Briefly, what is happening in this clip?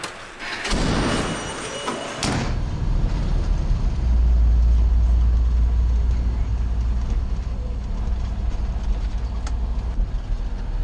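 Fire engine's diesel engine running under way, heard from inside the cab as a loud, steady, deep rumble.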